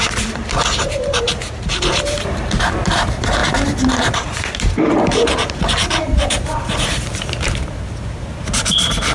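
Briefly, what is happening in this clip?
Marker pen scratching across a bag as letters are written, in short runs of strokes with pauses between them.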